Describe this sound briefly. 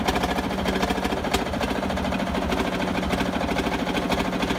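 Field Marshall tractor's single-cylinder two-stroke diesel engine idling, a steady, rapid and even train of firing beats.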